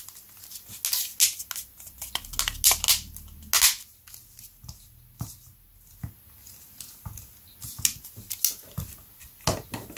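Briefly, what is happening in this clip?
Sharp plastic clicks and crackles, like adhesive peeling, as a Samsung Galaxy A50's display and plastic frame are handled and pressed by hand, with two stretches of low rubbing handling noise.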